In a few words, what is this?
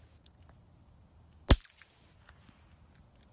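rifle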